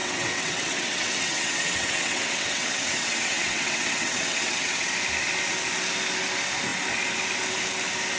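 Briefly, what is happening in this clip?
Roomba robot vacuum cleaner running: a steady whirr of its vacuum motor and brushes, with a thin steady whine through it.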